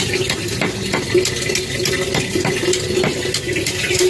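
Knife chopping katuk (bồ ngót) leaves on a cutting board, an even rhythm of sharp knocks about three a second, over a steady hum.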